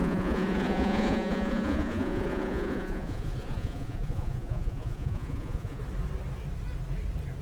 Lightweight up to 400 cc practice ... Mere Hairpin ... Oliver's Mount ... Scarborough ... open lavalier mics clipped to baseball cap ...
Scarborough, UK, 24 September 2016, 10:14